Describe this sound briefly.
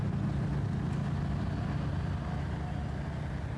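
Steady rumble of distant road traffic, a car and a truck driving along the road, with a steady low hum underneath.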